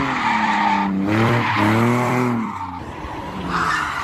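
BMW saloon drifting: the engine revs up and down, its pitch rising and falling several times, over the screech of spinning, sliding tyres. About three seconds in, the sound changes to another BMW sliding, with a louder burst of tyre screech near the end.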